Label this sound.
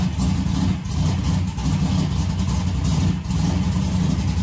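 car engine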